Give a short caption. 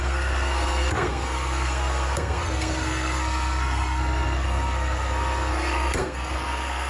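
International DT466 7.6-litre inline-six diesel of a 2006 International 7300 bucket truck running steadily.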